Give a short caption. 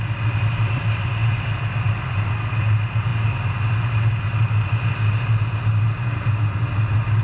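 Mazda RX-8's rotary engine and road noise heard from inside the cabin while cruising at steady highway speed, a steady low drone.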